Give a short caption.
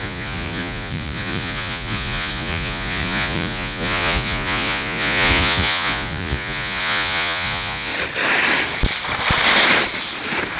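Snowboard sliding and carving over snow, a steady scraping hiss mixed with wind buffeting a helmet-mounted microphone.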